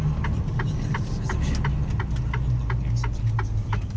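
Diesel engine running steadily, heard from inside the vehicle's cab, with a light regular ticking about three times a second over it.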